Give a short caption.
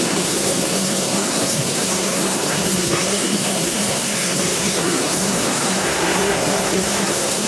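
Steady loud hiss of steam escaping from two Darjeeling Himalayan Railway saddle-tank steam locomotives standing in steam.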